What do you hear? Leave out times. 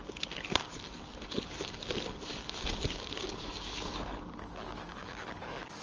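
Steamed glutinous rice (mochi) dough being stretched and folded by hands in disposable plastic gloves, worked until elastic. There are soft sticky pulls, small tacky pops and crinkling of the gloves.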